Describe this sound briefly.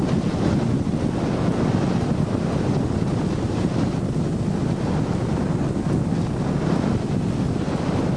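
Ski boat's engine running steadily under way, with wind buffeting the microphone and water rushing past the hull.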